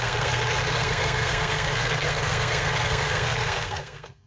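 Kenmore 158.14000 vintage sewing machine running at a steady speed, stitching a stretch stitch: an electric motor hum with rapid needle-and-feed clatter. It slows and stops about four seconds in.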